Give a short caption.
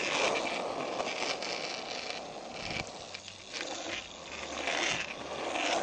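Skateboard wheels rolling over rough asphalt: a loud, continuous gritty rumble with frequent short knocks, easing briefly a few times.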